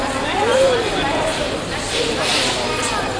Dâmbul Rotund, Klausenburg, Rumänien - Cluj-Napoca, construction store, swinging entry
Inside as big warehouse for tools, construction and furniture. The sound of a swinging entry wing at the cash till area.
international city scapes - field recordings and social ambiences